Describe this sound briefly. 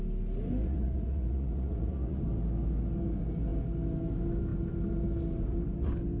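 Mini excavator's diesel engine running steadily, heard from inside the cab, with a few short clanks as the machine moves and works.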